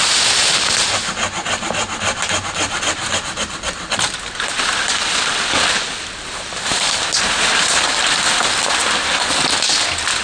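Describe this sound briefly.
A thin sapling being cut at its base with a hand saw: wood rasping in swells, with sharp cracks and rustling of branches.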